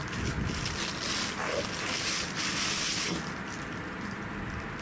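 Thin plastic bag crinkling and rustling in irregular bursts as a dog noses and paws at it, stopping about three and a half seconds in.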